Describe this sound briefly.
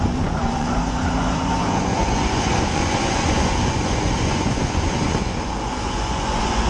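Dirt-track race car's engine heard from inside the cockpit at racing speed, a loud steady run over a heavy low rumble.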